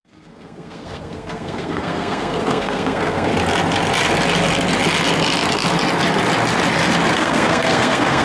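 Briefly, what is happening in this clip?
Sn2½ model freight train running past on its track.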